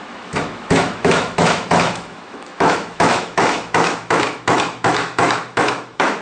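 Hammer driving nails into a wooden keyboard stand: sharp strikes about three a second, five in a row, a short pause, then about eleven more.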